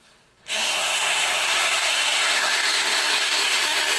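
Ryobi P222 18V cordless SDS-plus rotary hammer starting about two-thirds of a second in and hammering steadily at full power on a freshly charged battery, its bit driven against a steel test fixture.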